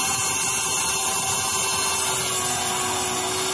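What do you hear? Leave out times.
Hilti cut-off saw wet-cutting concrete pavers.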